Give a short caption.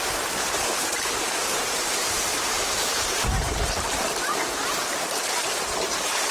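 Small waves washing onto a sandy beach, a steady hiss of surf.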